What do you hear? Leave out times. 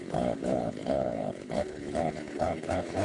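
Stihl 08S two-stroke chainsaw engine running and being revved in repeated blips.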